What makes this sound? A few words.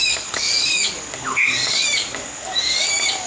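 animal call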